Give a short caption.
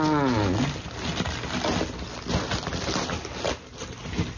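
Paper wrapping crinkling and rustling steadily as it is handled and pulled from a purse box.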